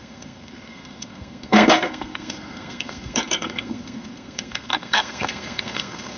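Metal cookware and utensils clanking and clinking during camp cooking: one loud clank about one and a half seconds in that rings briefly, then several lighter clinks.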